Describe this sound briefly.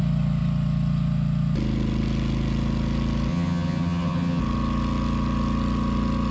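Polaris Sportsman 850 ATV's twin-cylinder engine running at a steady speed as it drives across a field.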